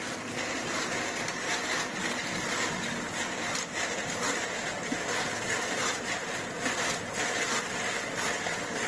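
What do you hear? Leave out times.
Hand-turned gelato makers: metal canisters spun inside steel tubs packed with crushed ice, a steady crunching and rattling of ice against metal as the gelato mix freezes.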